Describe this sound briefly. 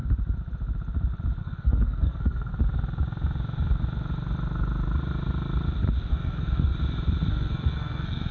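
Royal Enfield Bullet 500's single-cylinder engine running on the move, first as a beat of separate low pulses at low revs.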